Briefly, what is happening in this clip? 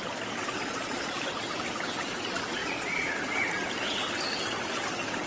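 Steady rushing noise like running water.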